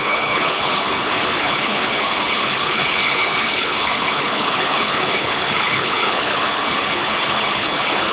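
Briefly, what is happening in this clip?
Angle grinder running at a steady speed on a bronze part held in a vise.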